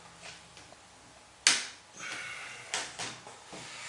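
Plastic LEGO side panel being clicked back onto a brick-built AT-TE model: one sharp snap about one and a half seconds in, then a few lighter clicks.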